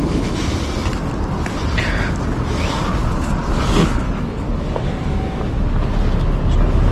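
Street traffic: a low, steady rumble of road vehicles, growing louder near the end as a car approaches.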